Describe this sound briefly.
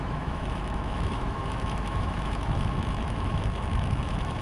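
Motorbike on the move along a road: a steady engine whine over a constant low rumble of wind and road noise.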